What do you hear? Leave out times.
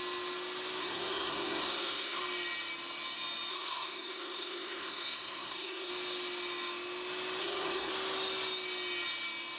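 Jobsite table saw running with a steady whine while its blade cuts into blocks of 2x4 fed on a jig.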